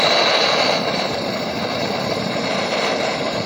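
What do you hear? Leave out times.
Hand-held butane blowtorch burning with a steady hiss as its flame is played over a cast-iron engine block, burning off oil that keeps leaching out of the iron's pores.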